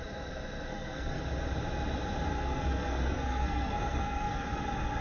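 A steady low rumble with a faint held tone above it, swelling slightly after the first second or so.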